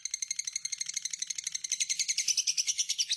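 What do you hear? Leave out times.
Caged lovebird ngetik.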